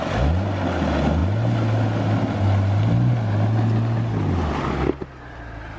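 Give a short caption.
Jeep Wrangler's engine revving up and falling back several times as it drives off-road through muddy puddles, over a steady rush of tyres and water.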